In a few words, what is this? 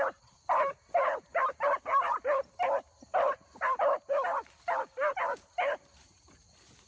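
dog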